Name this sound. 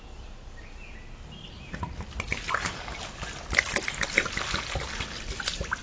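pouring water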